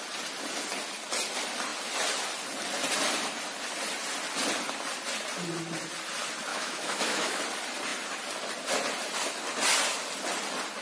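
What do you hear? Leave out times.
Plastic bags crinkling as powder is shaken out of them onto a heap: repeated short crackles over a steady hiss.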